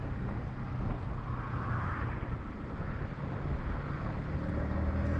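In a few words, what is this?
motorcycle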